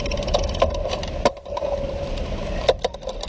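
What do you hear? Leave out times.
A bicycle rattling and rumbling as it rolls over stone-mosaic cobble pavement, with frequent irregular sharp clicks from the frame and the camera mount, over a steady low city rumble.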